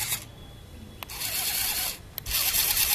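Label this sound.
RC car motor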